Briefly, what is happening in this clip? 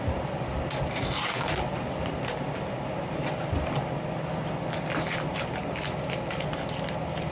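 Masking tape being peeled off a mandolin's headstock and crumpled in the hands: faint crinkling and tearing with scattered small clicks.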